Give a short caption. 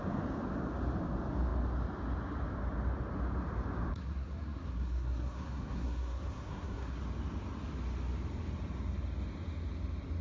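Toll-road traffic passing close by: intercity buses, trucks and cars going past with engine rumble and tyre noise, in several clips that change abruptly. In the last part the road is wet and there is more tyre hiss.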